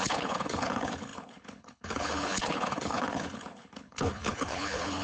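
Beyblade Burst spinning tops whirring and rattling against a plastic stadium floor and walls, with sharp clacks as they collide. There is a loud crack about four seconds in. The sound breaks off briefly near two seconds.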